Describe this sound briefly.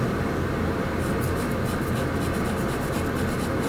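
Charcoal scratching across paper in spells of quick, short strokes with brief pauses between them, over a steady low hum.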